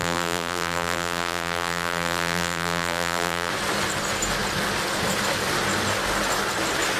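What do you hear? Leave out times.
Car tyre dragged by a Belgian draft horse over wet asphalt, making a steady rushing scrape.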